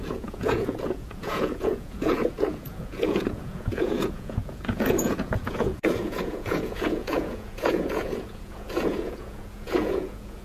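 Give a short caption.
A cow being milked by hand.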